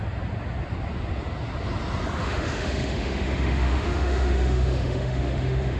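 Steady highway traffic noise of tyres and engines, swelling about halfway through as a heavy semi-truck passes close with a low diesel drone, then easing off.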